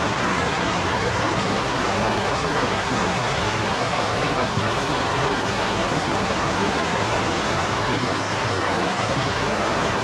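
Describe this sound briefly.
Steady rush of a rocky mountain stream, with water pouring over a small cascade and through a riffle.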